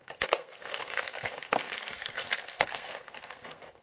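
Plastic wrapping and polystyrene packing being handled and pulled apart: irregular crinkling and rustling with sharp crackles.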